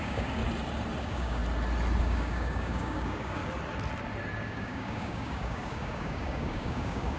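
City street traffic: cars and a van passing close on a multi-lane avenue, with a low rumble swelling as a vehicle goes by about one and a half seconds in.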